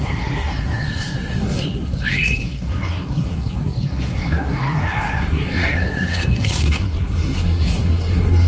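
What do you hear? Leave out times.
Birds calling and chirping, short scattered calls, over a low steady hum.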